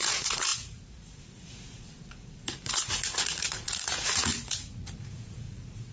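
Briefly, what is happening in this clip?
Clear plastic packaging and small zip-lock bags crinkling and rustling as they are handled, in stretches of crackling broken by a few short pauses.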